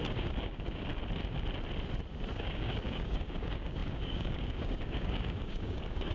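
Heavy wind buffeting the microphone held out of a moving railway carriage's window, over the steady rumble of the coaches running along the track.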